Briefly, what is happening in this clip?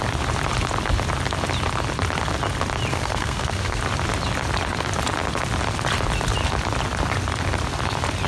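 Rain falling steadily on shallow floodwater, an even hiss made of many small, fine drop ticks.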